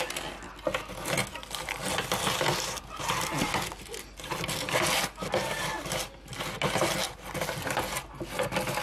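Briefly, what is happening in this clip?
Firecrackers clattering against a plate and against each other as a hand stirs and scoops through the pile: a rapid, irregular run of light clicks and rattles.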